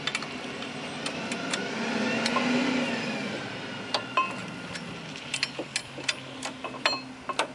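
Scattered sharp metallic clicks and clinks of a ratchet and socket being fitted onto a front brake caliper bracket bolt. A broad swell of noise rises and falls near the middle.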